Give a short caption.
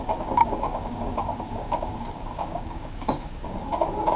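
Small electric household sewing machine stitching fabric, its needle mechanism clattering steadily.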